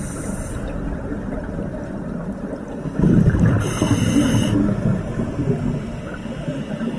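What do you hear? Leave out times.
Scuba diver breathing through a regulator, heard underwater: hissing inhalations alternating with low bubbling exhalations, about four breaths.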